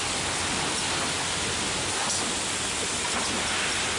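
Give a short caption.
Wrap-around case packer running at full production: a steady, loud, dense hiss of machine noise with occasional faint clicks.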